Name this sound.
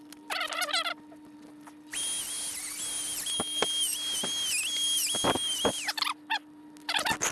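rotary tool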